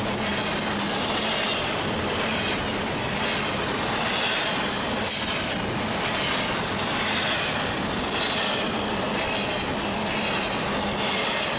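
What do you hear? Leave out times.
Double-stack intermodal freight train of container well cars rolling past close by. It makes a steady, loud rumble with an even, rhythmic clatter from the passing wheelsets.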